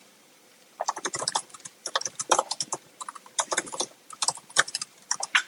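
Typing on a computer keyboard: a quick, irregular run of soft key clicks that starts about a second in and stops near the end.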